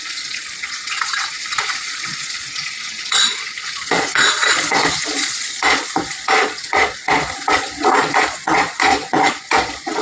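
Chopped garlic sizzling in hot oil in a steel kadhai. A sharp clink comes about three and a half seconds in, and then a metal spoon stirs and scrapes around the pan in quick repeated strokes, about three a second.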